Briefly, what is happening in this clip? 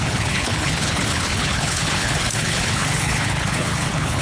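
A steady low motor hum under a faint even hiss, with a few small clicks.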